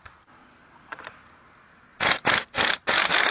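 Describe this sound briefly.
Impact wrench hammering out the 13 mm bolts that hold a seat back to its base, in four short bursts. Each burst ends with the tool's motor winding down in falling pitch.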